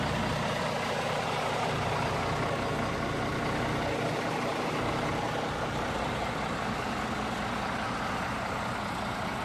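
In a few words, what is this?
truck engine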